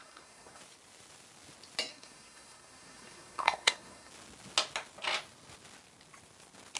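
A measuring spoon scooping ground pepper and knocking against a stainless steel cup: a few light ticks, then several ringing clinks about two, three and a half, and four and a half to five and a half seconds in.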